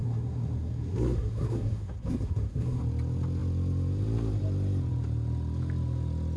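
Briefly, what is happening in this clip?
Can-Am Maverick X3's turbocharged three-cylinder engine running at idle.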